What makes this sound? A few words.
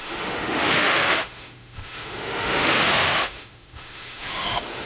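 cornstarch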